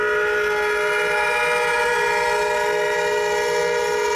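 Diesel locomotive air horn sounding one long, steady blast: a chord of several notes that starts abruptly.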